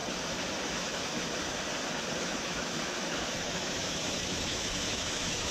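Small waterfall splashing down between rocks: a steady rush of falling water.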